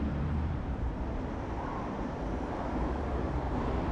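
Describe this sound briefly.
Riding noise from a bicycle on an asphalt street: a steady low rumble of wind on the microphone and tyres on the road, with car traffic passing.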